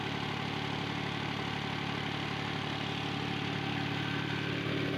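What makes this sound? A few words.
tractor engine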